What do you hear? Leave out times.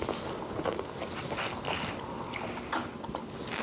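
Two people eating fufu and soup with their hands, close to the microphone: wet chewing with sharp lip smacks scattered irregularly throughout.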